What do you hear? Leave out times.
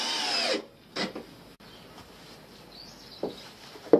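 Cordless drill boring bolt holes through plywood, driven in bursts.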